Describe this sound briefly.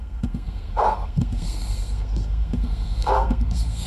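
Mouse or trackpad clicks while apps are removed one by one from the Mac's Dock through its right-click menu.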